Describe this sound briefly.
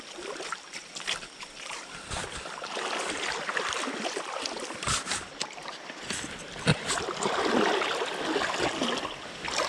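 Shallow creek water running and splashing around wading legs, with a few sharp clicks and knocks scattered through.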